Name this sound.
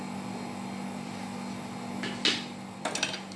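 blender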